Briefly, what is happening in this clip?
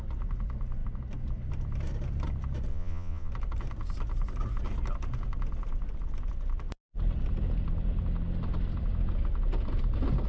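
Jeep driving over a sandy, gravelly trail: a steady low rumble of engine and tyres, with small rattles and ticks.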